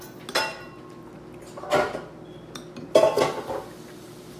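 Utensil and food being worked against a ceramic plate: three clinks and scrapes, each ringing briefly.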